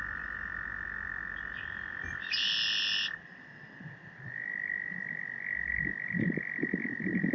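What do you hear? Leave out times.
Frogs trilling.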